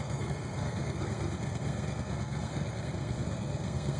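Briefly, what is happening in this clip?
383 cubic-inch V8 crate engine with a four-barrel carburettor idling steadily on a run stand at about 1,000 rpm.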